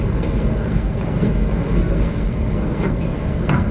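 A few faint clicks and knocks from a microphone and its stand being handled and adjusted, the clearest one near the end, over a steady low room hum.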